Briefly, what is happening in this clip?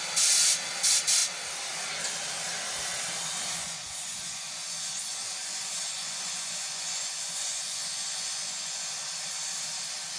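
Oxy-fuel gas torch flame hissing steadily while heating and cutting sheet steel.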